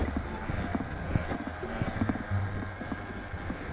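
Riding lawn tractor engine running while the mower is driven down a rough road, its pitch shifting as it goes, with frequent rattles and knocks from the machine over the road surface.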